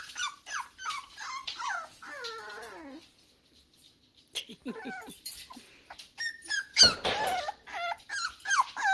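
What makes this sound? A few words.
puppy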